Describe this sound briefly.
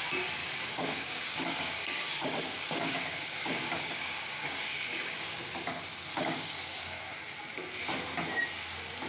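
Tomato rice being stirred with a spatula in a pot: repeated irregular scrapes of the spatula against the pot, over a steady sizzle of the hot tomato masala.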